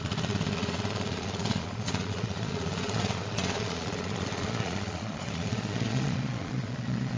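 ATV engines running at low speed as the quads ride along a dirt trail, a steady engine drone with no revving.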